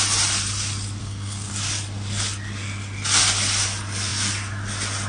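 Clear plastic bags crinkling as they are handled and pulled open, louder right at the start and again a little past three seconds in, over a faint steady low hum.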